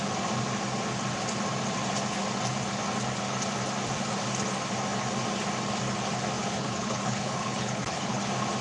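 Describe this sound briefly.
A steady mechanical hum, as of a fan or small motor running.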